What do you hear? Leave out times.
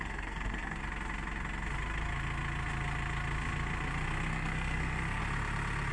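Farm tractor's diesel engine running steadily close by, with a truck engine running behind it, while the tractor tows a sugarcane truck stuck in the soft field.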